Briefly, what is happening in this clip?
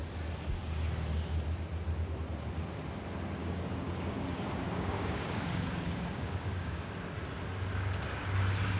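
Motor traffic: a steady low engine rumble.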